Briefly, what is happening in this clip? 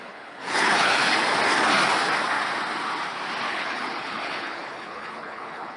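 Electric Porsche Macan driving past with no engine note, only tyre and wind noise.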